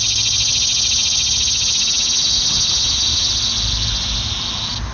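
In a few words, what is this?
cicada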